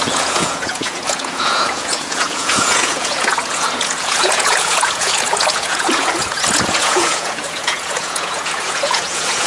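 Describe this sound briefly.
Small lake waves lapping and trickling among concrete tetrapod wave-breakers: a steady wash with many small irregular splashes and drips.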